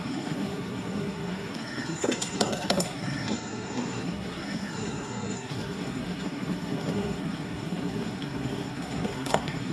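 Wooden spoon scooping thick sauce from the pot and knocking lightly against the pot and a canning funnel on a mason jar: a few soft knocks about one and a half to two and a half seconds in and one click near the end, over a steady low rumble.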